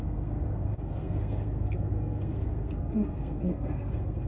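Steady low hum of a car idling, heard inside the cabin. Faint rustles and soft ticks come from a tortilla-wrapped burrito being handled, and there are two brief soft hums from the eater a little past halfway.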